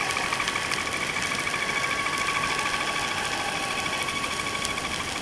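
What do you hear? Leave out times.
Underwater ambience picked up by a camera below the surface: a constant fine crackling.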